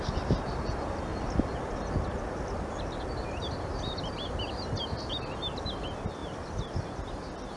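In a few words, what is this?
bird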